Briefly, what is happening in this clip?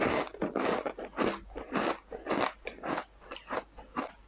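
Close-up chewing of a mouthful of powdery frozen ice.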